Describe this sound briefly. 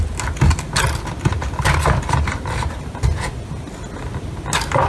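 Irregular clicks, taps and light rattles of a charger circuit board and its wire connectors being handled and worked out of a hard plastic radio housing, with a few sharper knocks along the way.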